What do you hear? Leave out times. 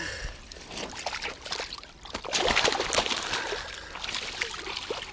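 River water running and trickling.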